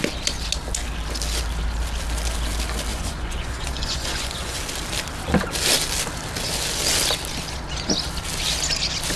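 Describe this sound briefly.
Plastic cling film crinkling and rustling in short, scattered bursts as minced meat is wrapped around a boiled egg and squeezed into a ball by hand, with faint clicks of handling.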